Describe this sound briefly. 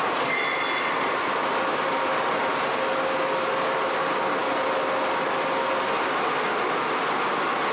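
Metal tube twisting machine running steadily, a continuous mechanical rumble and clatter as it turns a long metal tube into a spiral.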